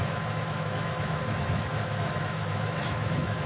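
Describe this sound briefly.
Harley-Davidson touring motorcycle's V-twin engine idling steadily in neutral.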